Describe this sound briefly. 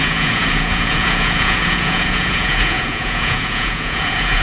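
Vespa PX200's two-stroke single-cylinder engine running under way, with a steady rush of wind noise on the microphone.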